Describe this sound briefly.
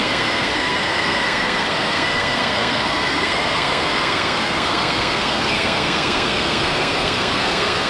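Radio-controlled model jet in flight, picked up by a camera on its own fuselage: a loud steady rush of engine and airflow with a whine that drifts slightly up and down in pitch.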